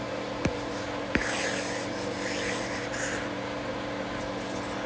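Stylus tapping three times on a tablet's glass screen, sharp clicks a little under a second apart, then sliding across it in a scratchy stroke for about two seconds as a box is drawn. A steady faint hum sits underneath.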